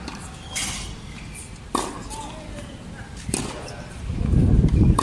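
Tennis balls struck by racquets in a baseline practice rally, a sharp pock about every second and a half, some strikes with a short ringing ping of the strings. A loud low rumble sets in about three-quarters of the way through.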